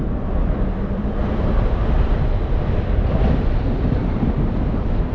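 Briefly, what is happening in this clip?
Wind buffeting the microphone of a helmet-mounted action camera on a moving electric scooter, a steady low rumble with road noise and passing city traffic.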